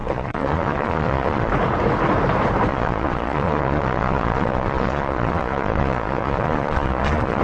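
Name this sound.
noise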